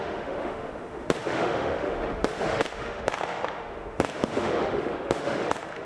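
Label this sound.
fireworks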